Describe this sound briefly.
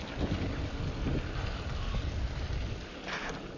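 Wind buffeting the microphone of a camera riding on a mountain bike, with rattles and clicks from the bike as it goes over the trail.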